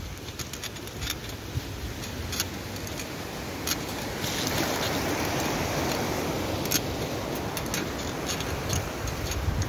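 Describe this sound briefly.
Mountain bike ridden over snow and slush: the tyres rolling with a steady hiss while the bike rattles in quick, irregular clicks.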